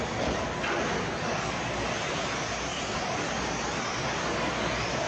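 Several 1/8-scale electric RC truggies racing on a dirt track: a steady, loud wash of motor and tyre noise.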